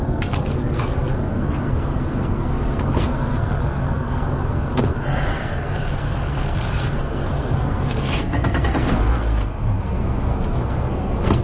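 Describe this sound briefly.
Wind buffeting the microphone as a steady low rumble.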